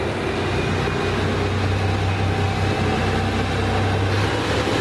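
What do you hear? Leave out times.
JR Shikoku 2700 series diesel railcars with their engines running as the train moves off and passes, the engine note rising as it accelerates and falling again later.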